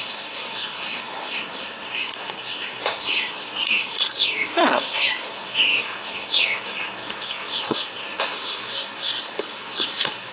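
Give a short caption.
Birds chirping: many short, quick downward chirps repeating throughout.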